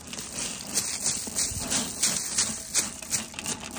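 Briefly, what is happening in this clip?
Shelled corn poured out of a bucket onto dry leaves and pine straw.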